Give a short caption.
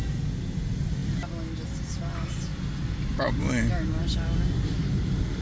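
Steady low rumble of a car's engine and surrounding road traffic, heard from inside the car's cabin.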